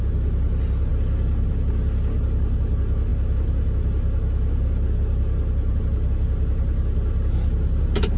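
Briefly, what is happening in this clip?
Diesel engine running steadily with a low rumble, heard from inside a log truck's cab.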